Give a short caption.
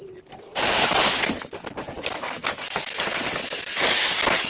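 Leafy tree branches rustling and cracking as they are pulled and broken by hand, in irregular bursts with sharp snaps.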